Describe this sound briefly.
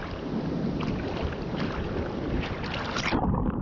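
Seawater sloshing and wind on the microphone at the surface of a foamy, rocky tide pool.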